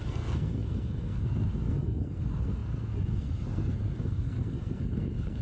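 Steady low rumble of a motorcycle engine running as it moves along a village lane.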